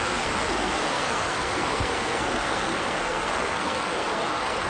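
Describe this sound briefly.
Steady, loud rushing water like a waterfall, continuous and unbroken, as of pool water features spilling into the water.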